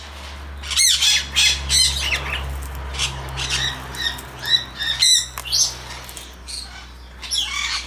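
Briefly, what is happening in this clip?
Sulphur-crested cockatoo squawking.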